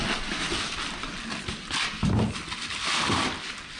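Cardboard packaging being handled: a couple of knocks about two seconds in, then a rustling scrape about three seconds in.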